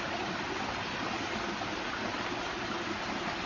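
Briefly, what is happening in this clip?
A forest stream flowing, a steady, even rush of water.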